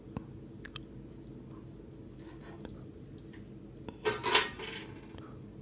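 Slotted spatula clinking and scraping against a kadai, with one louder clatter about three and a half seconds in.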